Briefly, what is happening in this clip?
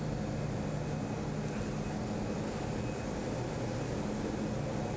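Steady, loud industrial din of steel-mill plant around molten steel.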